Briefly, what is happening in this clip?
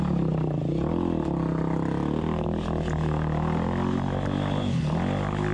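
Honda CRF 250F dirt bike's single-cylinder four-stroke engine running under load through shallow creek water, with the wheels splashing.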